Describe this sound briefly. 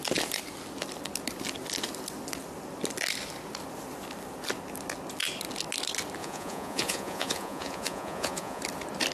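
Buffalo platform boots stepping on gritty pavement: scattered sharp crunching clicks in small clusters over a steady low hiss.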